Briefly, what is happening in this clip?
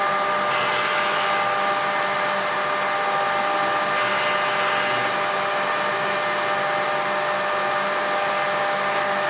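Weeke BMG111 (Venture 108M) 5-axis CNC machining centre running while machining a wooden workpiece.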